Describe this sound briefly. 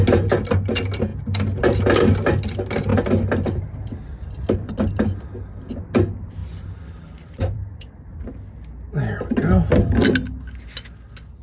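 Pipe wrench clanking and scraping on a threaded steel gas pipe as it is unscrewed from a furnace gas valve. A few sharp clanks come early.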